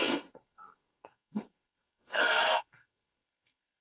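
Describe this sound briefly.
A man breathing hard after a set of push-ups.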